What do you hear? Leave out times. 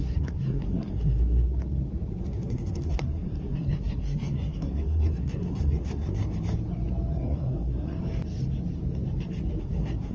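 Graphite pencil scratching on sketchbook paper in quick repeated strokes. The strokes come in short runs with brief pauses between them.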